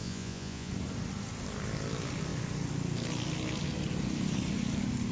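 Mountain stream running over rocks, with water spouting from a hose line: a loud, steady rushing noise.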